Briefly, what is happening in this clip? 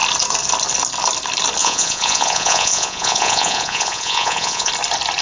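Water poured in a thin, steady stream from a ceramic jug into a metal pot of adzuki beans, splashing onto the water's surface as the pot is refilled with fresh water for boiling.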